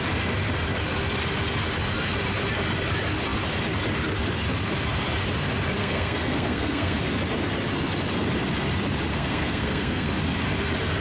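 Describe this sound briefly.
Loaded coal hopper cars of a freight train rolling past, their wheels making a steady rumble on the rails.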